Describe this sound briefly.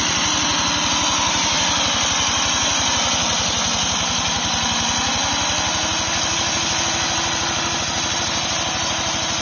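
Single-cylinder diesel engine of a walk-behind hand tractor running hard while it drives a brush-slasher mower through undergrowth.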